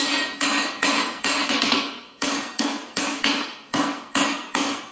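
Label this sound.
hammer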